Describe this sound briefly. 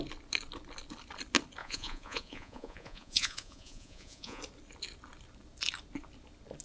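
Close-miked chewing of soft whipped-cream sponge cake, with many sharp wet mouth clicks scattered throughout.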